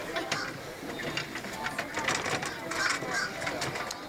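Background chatter of several people talking at outdoor tables, with scattered light clicks and knocks.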